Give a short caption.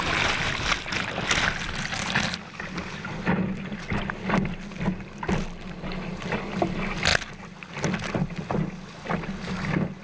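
Water rushing and splashing along a kiteboard as it skims over choppy sea, heard from a camera mounted on the board's deck, with many sharp slaps and taps of chop and spray and wind buffeting the microphone.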